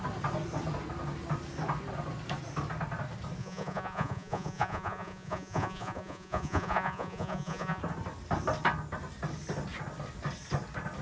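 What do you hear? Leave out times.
Dolbeer steam donkey engine running: its steam engine chuffing in an even rhythm with hissing steam and mechanical clatter over a steady low hum.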